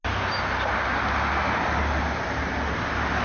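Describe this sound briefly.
Road traffic going by on a street.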